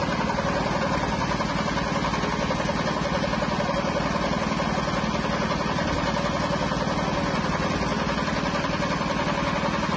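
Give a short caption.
A 5.5 hp petrol engine running steadily, driving a horizontal screw-type pellet extruder as it presses out feed pellets.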